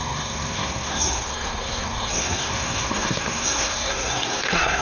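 Steady high-pitched drone of insects, with a few footsteps and scuffs on the ground near the end.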